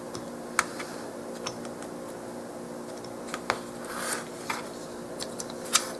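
Craft knife cutting thin black paper on a plastic cutting mat: a few faint sharp clicks and scratches of the blade, over a steady low hum.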